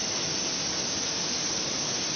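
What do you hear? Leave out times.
Vidhata maize sheller running: a loud, steady, even noise with much hiss and no rhythm or change.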